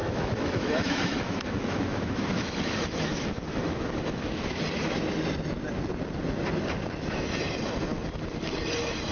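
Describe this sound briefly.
Freight train of containers and highway trailers on flatcars rolling past close by, a steady loud rumble with the wheels clicking over the rail joints.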